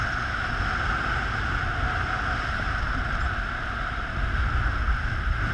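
Wind of a paraglider's flight buffeting an action camera's microphone: a steady low rumble with an even hiss above it, growing louder and gustier about two-thirds of the way through.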